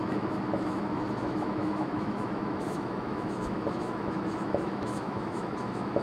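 Marker pen writing on a whiteboard: faint, scratchy strokes as letters are drawn.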